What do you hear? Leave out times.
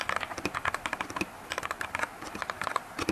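Fast typing on a compact mechanical keyboard: a dense run of key clacks.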